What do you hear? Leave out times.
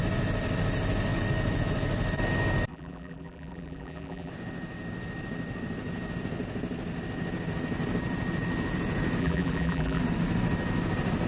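Helicopter in flight heard from aboard with the doors off.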